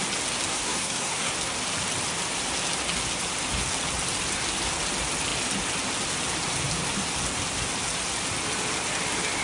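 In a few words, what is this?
rain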